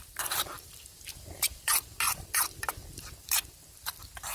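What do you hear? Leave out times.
A metal spoon stirring a thick vegetable stew in a stainless steel camping pot.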